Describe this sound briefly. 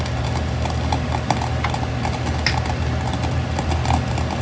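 Low steady hum of an induction hob with a few sharp clicks.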